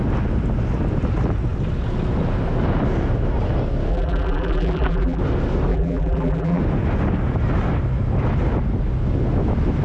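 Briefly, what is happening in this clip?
Steady wind buffeting the microphone of a camera on a moving Honda PCX 150 scooter, with the scooter's engine and road noise running underneath as a continuous low rumble.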